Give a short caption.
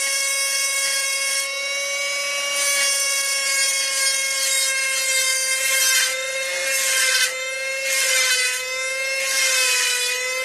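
Handheld rotary tool with a sanding drum running with a steady high whine.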